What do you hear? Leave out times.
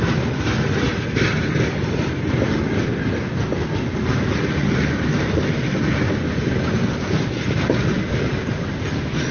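Heavy freight train's open gondola wagons rolling past close by: a steady rumble of steel wheels on the rails, with clickety-clack as the wheels cross rail joints.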